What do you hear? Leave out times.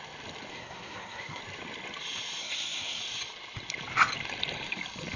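Underwater sound of scuba breathing.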